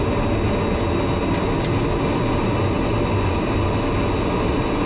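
TBM 900's Pratt & Whitney PT6A turboprop engine and propeller running at low power, a steady noise heard from inside the cabin as the plane taxis off the runway after landing.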